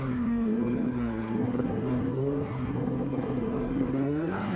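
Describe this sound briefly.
Honda Pilot off-road buggy's engine running hard along a muddy trail, holding a steady drone and revving up and back down several times as the throttle is worked.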